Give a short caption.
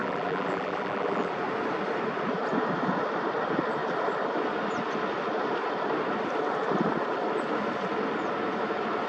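Steady noise of heavy construction machinery, excavators and trucks, running at a distance, with a few faint high chirps now and then.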